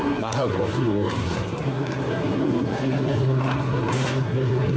berlin, ohlauer straße: vor club - the city, the country & me: deodorant loather
drunken guy explains his deodorant philosophy
the city, the country & me: june 27, 2010
Berlin, Germany, 27 June 2010